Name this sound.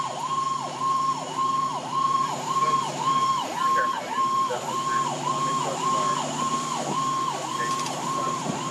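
siren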